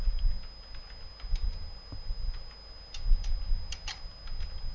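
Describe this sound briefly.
Computer keyboard typing: a few faint keystrokes in short scattered runs, over a low background rumble and a faint steady high whine.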